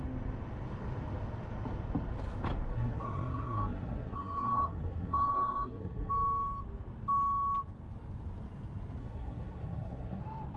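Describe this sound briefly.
Forklift backup alarm beeping.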